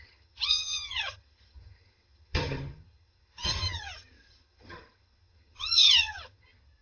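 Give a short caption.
Young orphaned tabby kitten meowing over and over, the crying of a kitten separated from its mother.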